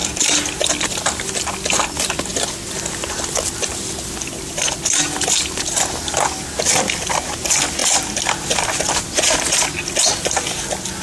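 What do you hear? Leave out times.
A dog eating dry food from a bowl: repeated crunching, chewing and clicking of kibble.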